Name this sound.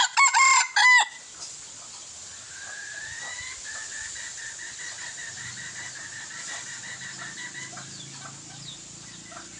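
rooster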